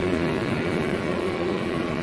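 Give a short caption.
Workhorse upright vacuum cleaner running steadily as it is pushed back and forth over carpet: a constant motor drone with a steady high tone over it.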